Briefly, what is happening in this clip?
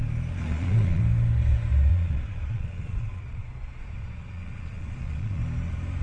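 Can-Am Spyder F3's three-cylinder engine running at low speed.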